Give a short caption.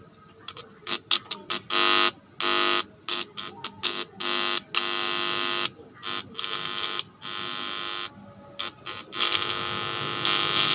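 Small speakers driven by a mini amplifier board giving out a loud electrical buzz in abrupt on-off bursts.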